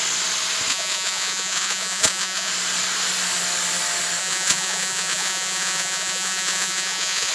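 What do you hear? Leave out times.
Handheld angle grinder running continuously while grinding a workpiece: a steady motor whine over a loud hiss, wavering slightly in pitch.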